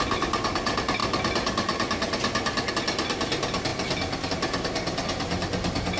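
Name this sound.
corn mill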